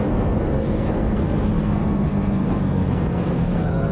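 Motorcycle engine running at a steady pitch while riding, under dense road and wind noise.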